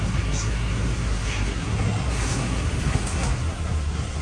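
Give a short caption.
Scania N270UD OmniDekka double-decker bus's five-cylinder diesel engine and road noise, heard from the upper deck as the bus drives along: a steady low rumble under a wash of tyre and body noise.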